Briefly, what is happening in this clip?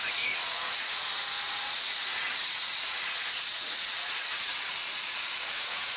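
Ford Escort Mk2 rally car's Pinto four-cylinder engine running hard at speed, heard from inside the cabin, over steady loud road and wind noise.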